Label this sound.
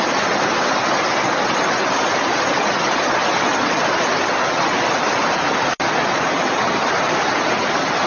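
stream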